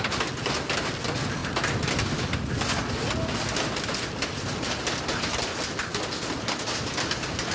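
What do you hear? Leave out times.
Heavy rain with small hail pelting a tiled roof and a hard patio floor, a dense, steady patter of countless hits.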